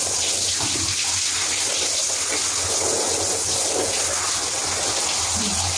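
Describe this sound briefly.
Water spraying steadily from a handheld shower head and splashing over a person and onto the floor, with small irregular splashes throughout.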